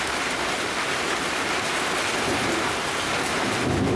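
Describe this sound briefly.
Steady rain falling through a thunderstorm.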